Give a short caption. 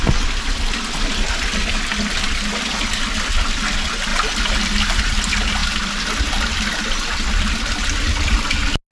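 Creek water trickling and splashing over rocks, a steady rushing hiss.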